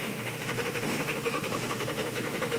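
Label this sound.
dog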